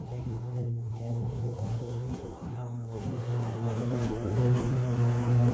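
Battery-electric Ryobi ride-on lawnmower cutting long, wet grass, its blade motors giving a steady hum that grows louder as the mower drives closer.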